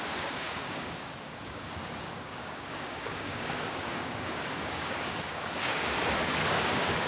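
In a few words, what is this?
ocean surf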